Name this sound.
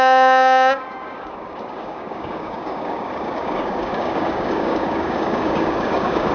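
locomotive horn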